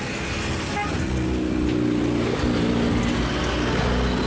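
Twin-engine wide-body jet airliner at takeoff thrust on its takeoff roll: a loud, steady engine roar with a tone that rises through the middle of the stretch.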